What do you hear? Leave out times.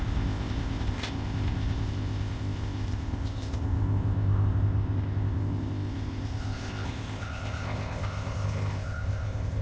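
Diesel engines of mini excavators and a truck running with a steady low rumble as a steel shipping container is pushed off a flatbed trailer.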